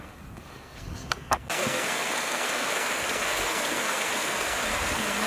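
Small waterfall spilling over a rock face into a pool: a steady rush of falling water that starts abruptly just under one and a half seconds in, after a quieter stretch with a couple of sharp clicks.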